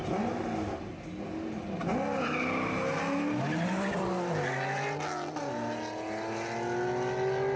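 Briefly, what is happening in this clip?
A BMW M3 and a 7-litre V8 Chevrolet Corvette launch in a drag race with tyre squeal.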